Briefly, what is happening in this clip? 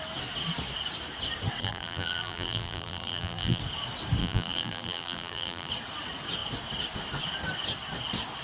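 Insects chirping steadily in several high-pitched tones.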